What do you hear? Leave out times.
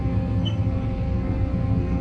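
Steady low electrical hum of an ultrasound scanner and room, with three short high beeps from the scanner's console.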